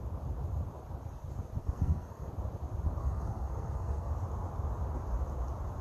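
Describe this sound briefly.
Footsteps on a paved trail coming toward the microphone over a steady low rumble.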